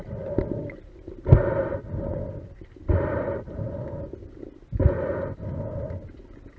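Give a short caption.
A spearfisher breathing hard through a snorkel, muffled as if heard through the camera housing.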